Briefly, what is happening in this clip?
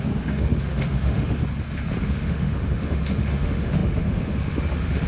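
Dump truck's diesel engine running steadily to power the hydraulic hoist as the bed tilts higher, tipping its load of dirt and rocks, with a few faint ticks from the sliding load.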